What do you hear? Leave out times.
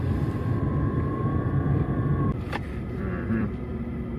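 Car cabin noise from a 2020 Hyundai Tucson driving off.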